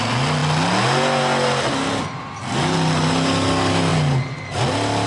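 Monster truck's V8 engine revving hard, its pitch climbing and falling back three times, with short dips as the throttle is lifted between bursts.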